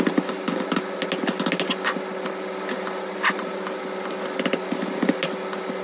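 Typing on an Apple MacBook laptop keyboard: quick, irregular key clicks, densest in the first two seconds and sparser after.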